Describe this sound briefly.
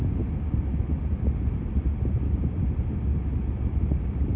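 Steady low rumble of a car driving in traffic, heard from inside the cabin: road and engine noise with no sudden events.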